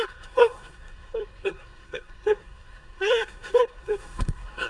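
A young man sobbing: about a dozen short, choked cries in a row, each rising and falling in pitch. A single dull thump comes near the end.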